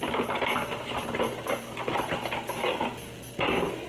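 A paperboard product carton being handled and opened to slide out a plastic tube of cleansing gel: a run of small crinkles, taps and scrapes, then one louder knock near the end.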